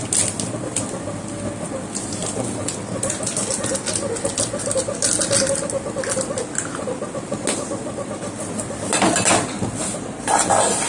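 Metal spatula scraping and clinking against a metal pan while stirring roasted gram flour in ghee. Scattered clicks run throughout, with a louder flurry of scraping near the end.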